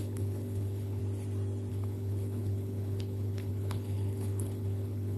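A steady low hum, with a few faint scattered ticks as a rolled paper strip and a plastic glue bottle are handled.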